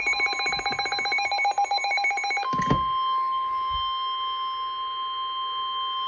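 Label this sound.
weather radio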